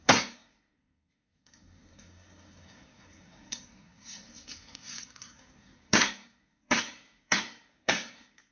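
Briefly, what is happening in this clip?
Heavy cleaver chopping pieces of duck on a thick round wooden chopping board. Two sharp chops come first.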